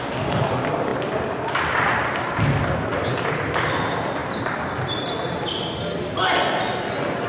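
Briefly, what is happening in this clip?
Table tennis balls clicking off bats and tables at many tables at once, an irregular patter of light ticks in a large hall.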